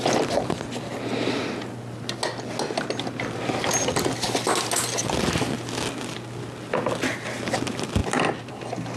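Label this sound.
power tool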